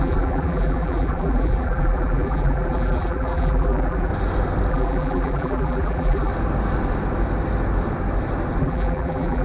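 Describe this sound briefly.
Steady low rumble of a car's engine and tyres heard inside the cabin while driving.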